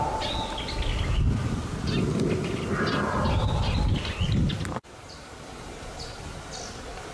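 Outdoor ambience of small birds chirping, short calls scattered over the first half, under an uneven low rumble. About halfway through the level drops suddenly to a quieter background with a few faint chirps.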